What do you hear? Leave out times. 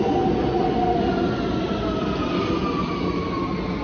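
New York City Subway train running with a steady rumble.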